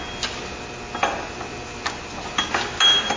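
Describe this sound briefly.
Irregular metallic clicks and clinks of a ratchet and socket working the 12 mm bolts that hold a Honda Accord's belt tensioner.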